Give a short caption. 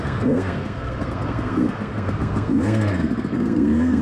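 Motocross dirt bike engine revving hard, its pitch climbing and dropping several times as the throttle is opened and shut, with a short steady stretch in between.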